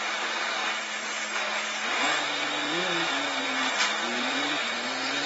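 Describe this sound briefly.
Oxy-acetylene torch flame hissing steadily as it is played on a steel bore.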